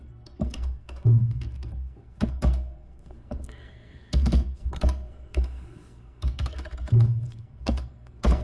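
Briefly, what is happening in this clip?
Typing on a computer keyboard: irregular keystrokes, with a few louder thuds among them.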